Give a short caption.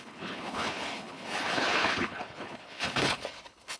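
Canvas duffel bag being handled.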